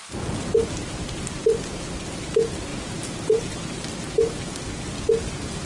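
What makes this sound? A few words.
wooden fish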